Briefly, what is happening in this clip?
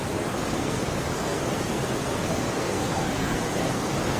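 Heavy rain pouring down on a flooded street, a steady rushing hiss of rain and running water.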